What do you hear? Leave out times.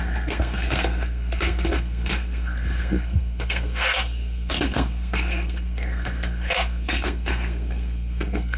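Clear plastic nail-swatch sticks and fingernails clicking and tapping on a tabletop as the sticks are set down one by one, in irregular light clicks with a few louder taps.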